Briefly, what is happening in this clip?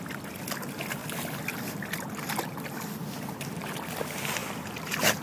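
Retrievers splashing and digging in a shallow mud puddle: irregular sloshes and splats of muddy water.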